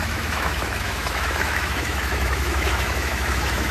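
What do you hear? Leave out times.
Running water trickling and splashing steadily, with a low rumble underneath.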